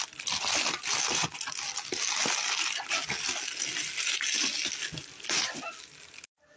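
Plastic mailer bag rustling and crinkling as it is gripped and pulled at to get it open, with scattered knocks of hands on the package and a sharper crackle about five seconds in.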